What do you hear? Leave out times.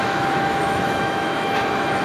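Steady aircraft turbine whine on an airport apron.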